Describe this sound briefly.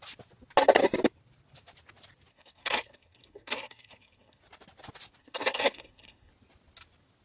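Hand work on small electrical connectors: scattered light clicks and scrapes.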